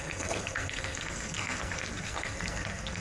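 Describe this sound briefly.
Chicken pieces deep-frying in hot oil in a wok: a steady crackling sizzle with scattered small pops.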